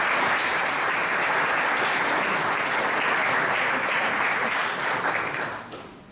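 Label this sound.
audience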